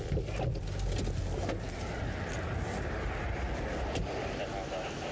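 Car driving, with a steady low rumble of road and engine noise heard inside the cabin and faint indistinct voices under it.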